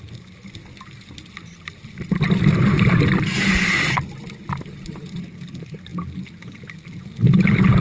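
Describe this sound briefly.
Scuba diver breathing through a regulator underwater: a loud rush of exhaled bubbles.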